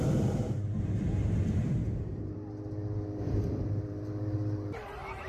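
Hot air balloon's propane burner firing with a loud roar that cuts off about half a second in, leaving a steady low drone; the sound changes abruptly near the end.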